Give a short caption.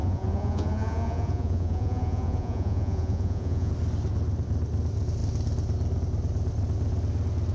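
Harley-Davidson Softail's V-twin engine running steadily while the motorcycle cruises, heard from the seat with wind noise.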